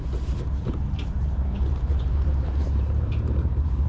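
Soft rustling of a plush toy being handled close to the microphone, over a steady low rumble that grows a little stronger after about a second.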